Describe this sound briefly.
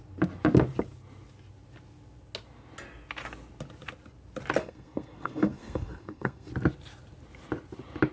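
Plastic Anderson Powerpole connector housings being struck with a metal wire-stripping tool to force a too-tight pair to lock together: scattered knocks and clicks.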